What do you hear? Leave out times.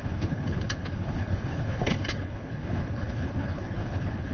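Food cooking in a wok on an electric stove over a steady kitchen hum, changing after an edit to a rougher simmering sound.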